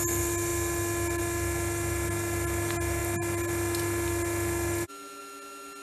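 Electric motor and hydraulic pump salvaged from a sausage machine running steadily with a hum, driving the ram of a homemade tube bender as it bends heavy-wall steel tube. It cuts off abruptly about five seconds in, leaving a fainter steady hum.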